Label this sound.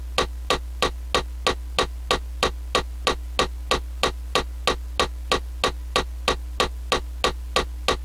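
metronome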